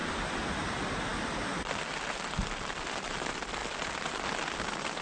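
Heavy thunderstorm rain pouring down steadily. About one and a half seconds in it changes to rain pattering on tent fabric close by, a dense run of fine drop hits over the steady hiss.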